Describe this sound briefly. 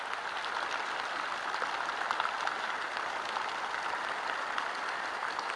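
Steady splashing and trickling of running water, with small clicks and drips scattered through it.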